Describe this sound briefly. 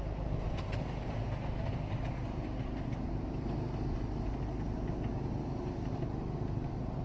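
Miniature railway train running along its track: the small locomotive's engine running steadily, with the low rumble of the cars rolling over the rails.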